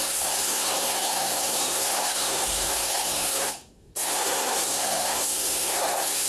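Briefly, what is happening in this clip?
Gravity-feed paint spray gun hissing steadily as it sprays, in three bursts.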